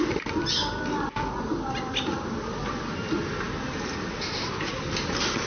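Caged female white-bellied seedeater (chorão, Sporophila leucoptera) giving short, high chirping calls. This is the 'xaxado' chatter a female makes when in breeding condition. A few sharp clicks fall between the calls.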